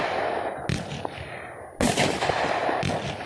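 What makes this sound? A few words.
fireworks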